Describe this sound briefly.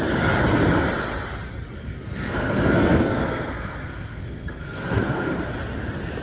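Small ocean waves breaking and washing up the sand at the shoreline, the surf swelling and fading several times.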